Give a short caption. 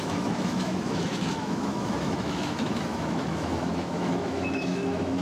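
1911 Hurst Nelson vintage electric tram rolling past on street rails: steady rumble and clatter of wheels on track.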